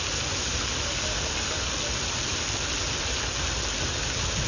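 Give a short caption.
Heavy rain mixed with small hail pelting wet paving stones: a steady, dense hiss with no letup.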